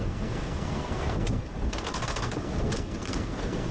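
Ranger Tugs R25 cabin cruiser running through a choppy sea, heard from inside the cabin: a heavy steady rumble of engine, hull and water, with several short bursts of rapid rattling ticks.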